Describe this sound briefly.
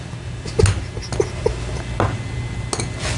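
Two people laughing: scattered sharp clicks and taps over a low steady hum.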